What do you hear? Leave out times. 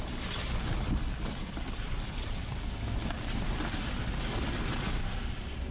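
Suzuki Jimny Sierra driving on a gravel forest road: engine running under a steady low rumble, with tyres knocking and crunching over stones and ruts.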